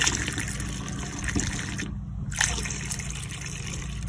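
Thin fuel-additive mixture poured from a plastic measuring cup through a plastic funnel into a metal can, trickling and splashing in the funnel, with a short break in the pour about two seconds in.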